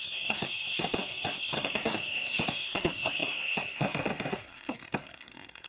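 Jorge 'Bam' Category 2 fireworks battery firing a rapid run of shots and bursting stars, over a high whistling tone that slowly falls in pitch and fades out after about four and a half seconds. The shots thin out about five seconds in, and the barrage ends with a last bang near the end.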